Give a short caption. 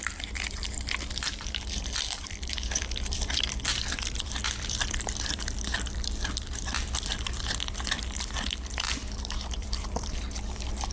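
Siberian husky chewing raw chicken: wet chewing with frequent crunches and sharp clicks of teeth on the meat, over a steady low hum.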